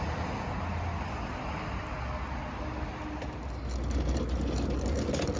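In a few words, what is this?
traffic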